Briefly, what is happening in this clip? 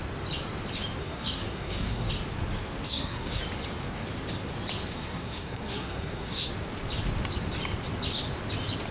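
Outdoor ambience.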